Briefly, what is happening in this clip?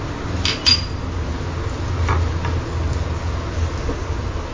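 Scattered light clicks and knocks of a small glass bowl and fingers against a plate as turmeric is sprinkled and rubbed into whole fish by hand.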